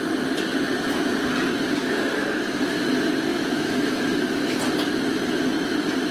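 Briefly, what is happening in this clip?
Steady roar of a commercial Chinese kitchen's wok range: high-output gas wok burners and the extraction hood running. A few short metallic clinks, ladles on woks, cut through it now and then.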